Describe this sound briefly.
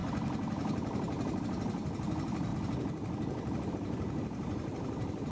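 A boat's engine running steadily, a low, even drone with no change in pitch.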